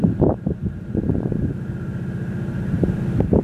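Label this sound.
ferry engine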